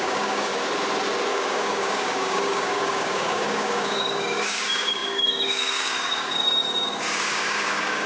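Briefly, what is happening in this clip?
Pre-VVVF Keihan Railway electric train running at a station, its traction motors and gears whining in several steady tones over wheel-on-rail rumble.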